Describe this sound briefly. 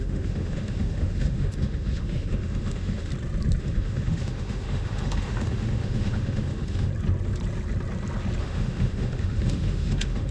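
A small fishing boat's motor running steadily: a low rumble with a faint constant hum.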